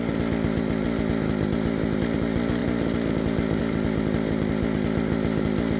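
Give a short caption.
Homelite 750 vintage two-stroke chainsaw idling steadily.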